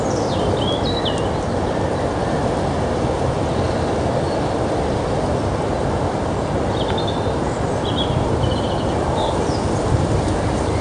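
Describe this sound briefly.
Steady outdoor background noise, mostly a low, even hiss.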